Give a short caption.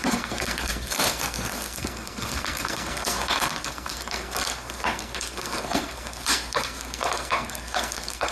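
Cardboard box and plastic packaging being handled and pulled apart to free a toy blaster from its box insert: irregular clicks, rustles and crinkles.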